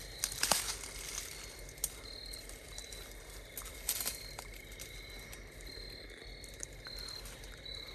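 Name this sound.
footsteps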